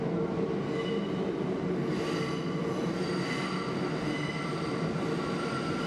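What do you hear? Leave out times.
R62A subway train pulling into an underground station: a steady loud rumble of wheels on rail with high, shifting wheel squeal.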